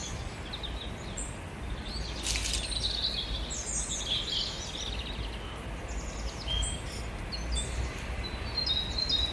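Small birds chirping on and off over a steady low background rumble of outdoor ambience, with one short sharp noise about two and a half seconds in.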